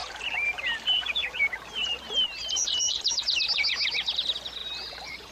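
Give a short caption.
Songbird singing: scattered high chirps.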